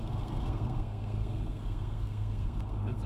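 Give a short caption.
Mitsubishi Lancer Evolution heard from inside the cabin at motorway speed: a steady low drone of engine and road noise on a wet road.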